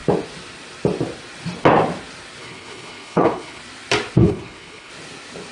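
Wooden rolling pin knocking and clacking against a round wooden pastry board as dough is rolled out thin: about six sharp, irregular knocks, the loudest about one and a half seconds in.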